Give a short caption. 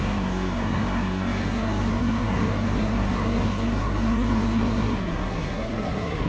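2022 CFMOTO CForce 600 ATV's single-cylinder engine running under way, its pitch climbing slowly.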